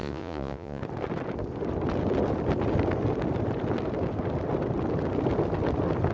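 Storm wind buffeting a phone's microphone: a loud, constant rush of wind noise with uneven gusts.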